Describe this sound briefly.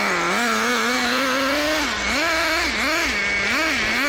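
Thunder Tiger Tomahawk BX 1/8-scale nitro buggy's small glow engine revving up and down in quick bursts as it is driven, settling to a steady idle a few times between the revs.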